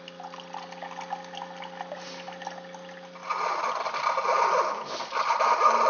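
Keurig single-serve brewer running, its pump humming steadily, with small spurts of liquid starting about half a second in. From about three and a half seconds in, a loud stream of chai latte pours into a glass mug.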